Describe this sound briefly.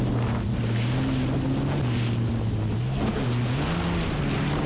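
Yamaha SHO jet ski engine running at speed across open water, its note dipping and rising slightly as the hull rides the swell, with wind buffeting the microphone and water rushing.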